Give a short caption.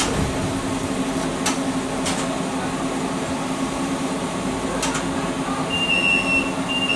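Inside an NGT8B tram.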